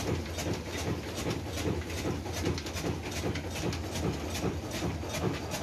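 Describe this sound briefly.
Old Ruston diesel engine running steadily: a quick, even beat over a hiss.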